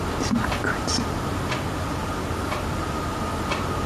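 Soft whispered muttering under the breath, in short bits between about half a second and a second in, then quiet room tone with a faint steady hum.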